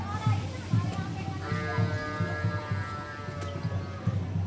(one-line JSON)
{"title": "Rishikesh, India, North Indian Wedding", "date": "2010-12-19 18:17:00", "description": "day time, lot of fun", "latitude": "30.12", "longitude": "78.32", "altitude": "360", "timezone": "Asia/Kolkata"}